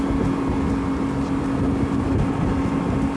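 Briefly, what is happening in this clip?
A speedboat's outboard motors, a bank of three Honda outboards, running at speed.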